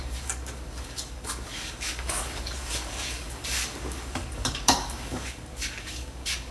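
Leather jackets rustling and hangers clicking on a wire closet rack as the jackets are hung up and pushed along, with scattered light clicks and a sharper click about five seconds in.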